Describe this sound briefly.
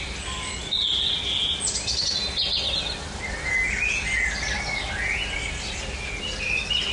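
Several songbirds singing and calling at once, a busy chorus of overlapping chirps and trills, over a low rumble of wind.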